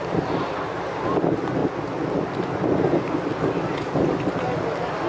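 Outdoor street ambience: wind rushing on the microphone over the chatter of a crowd of passers-by, with scattered voices.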